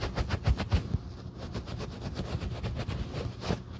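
Terry towel rubbed in quick short strokes over a leather loafer and its metal horsebit, a rapid brushing of about eight strokes a second that stops shortly before the end.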